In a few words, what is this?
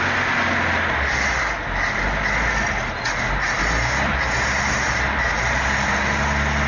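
car engine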